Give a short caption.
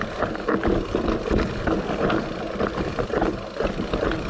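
Mountain bike rattling and clicking as it rolls down a steep, rough trail, with frequent irregular knocks from bumps.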